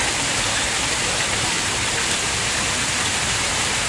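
Tiered park fountain splashing steadily, with water spilling from its bowls and jets falling into the basin in an even, unbroken patter.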